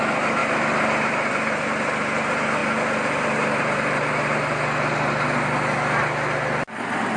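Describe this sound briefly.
Engine-driven mini rice mill running, its vibrating sieve shaking rice grain: a loud, steady mechanical noise with a steady hum.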